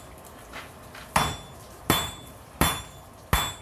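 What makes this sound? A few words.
hammer on anvil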